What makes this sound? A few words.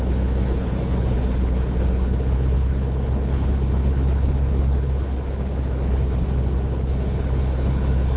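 airplane engine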